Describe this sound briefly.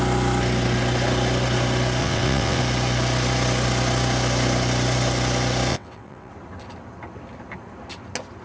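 A small sailboat's outboard motor running at a steady speed, with a constant low hum.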